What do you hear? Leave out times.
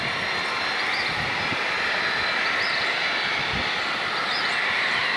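Jet engines of a twin-engine airliner on landing approach: a steady rushing hum that grows slowly louder as the aircraft nears, with a few brief low thumps.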